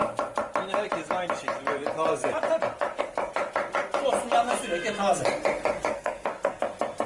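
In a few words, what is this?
knife chopping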